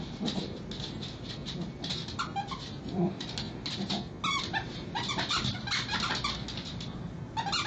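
A dog's squeaky toy being squeaked over and over by the dog: short, high squeaks in quick, irregular runs, busiest a little past halfway through and again near the end.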